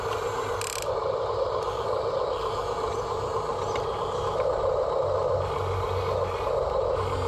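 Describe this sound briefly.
Electric gear motors of a Huina radio-controlled excavator whining steadily as the boom, arm and bucket move. There are several brief clattering bursts as dirt drops from the bucket into the dump truck's bed.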